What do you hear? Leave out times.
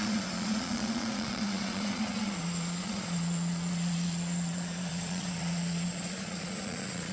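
Diesel pulling tractor's engine running at full throttle as it drags a weight-transfer sled, its pitch wavering up and down with the load.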